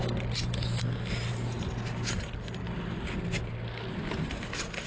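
Bicycle rolling over rough asphalt, with scattered clicks and rattles over a steady low hum that fades about halfway through.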